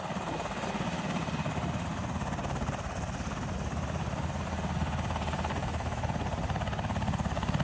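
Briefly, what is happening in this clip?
UH-60 Black Hawk helicopters running close by: loud, continuous rotor and turbine noise.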